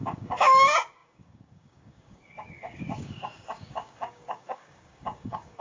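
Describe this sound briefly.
A flock of hens clucking in quick runs.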